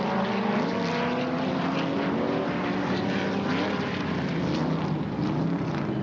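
Several vintage sports racing car engines running hard as the cars lap past, their notes at different pitches overlapping and rising and falling as they accelerate and lift.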